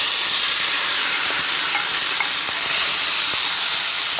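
Raw diced chicken breast dropped into a hot, well-oiled pan of flash-fried spices, setting off a loud sizzle that starts all at once and holds steady. A few light knocks of a wooden spoon come near the end.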